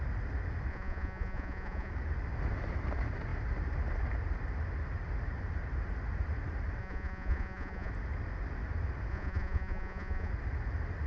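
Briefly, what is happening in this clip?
Steady wind on the outdoor nest camera's microphone: a constant hiss with a heavy low rumble and no break.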